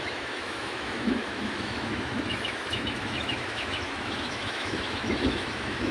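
Outdoor ambience: a steady rushing noise with uneven low rumbles, and a small bird chirping a quick run of short notes about two and a half seconds in.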